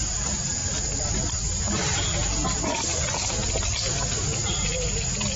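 Baby macaque making a few short calls, the loudest about two and a half seconds in and a faint wavering one near the end. A steady high-pitched whine runs underneath.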